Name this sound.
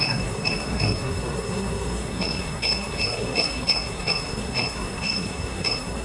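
animal call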